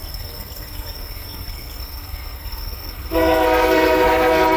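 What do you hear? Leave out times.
Air horn of an approaching Union Pacific diesel freight locomotive sounding a chord for the grade crossing.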